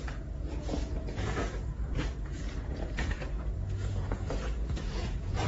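Cardboard box lid and flaps being pulled open and handled: faint rustles and soft scrapes of cardboard, a little louder near the end.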